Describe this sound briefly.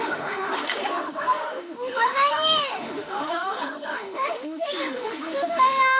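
Many children's voices chattering and calling out over one another, with one or two sharp clicks of stone being knapped.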